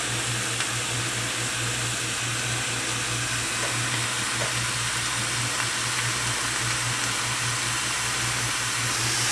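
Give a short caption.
Chunks of potato frying in oil in a skillet, sizzling steadily with small pops.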